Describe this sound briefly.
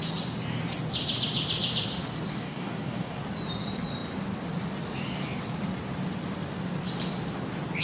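Small songbirds chirping: many short high chirps.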